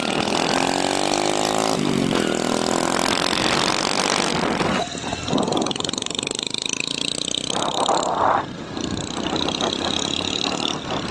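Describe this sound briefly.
Motorcycle engine running while riding at speed on a road, its pitch rising and falling with the throttle, under heavy wind noise on the microphone.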